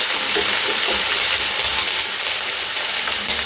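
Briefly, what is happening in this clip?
Chopped onions sizzling in hot oil in a pan, with a steady hiss.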